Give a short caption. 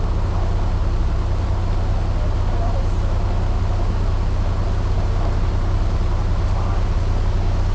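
Diesel engine of a KMB S3V (Volvo Olympian) non-air-conditioned double-decker bus idling steadily while stopped at a red light, heard from the upper deck over a constant hiss of heavy rain and wet road.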